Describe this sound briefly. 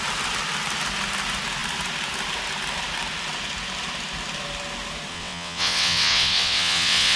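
KATO N gauge 683 series 4000 'Thunderbird' model train running on the layout track: a steady hiss of small wheels on the rails and the motor.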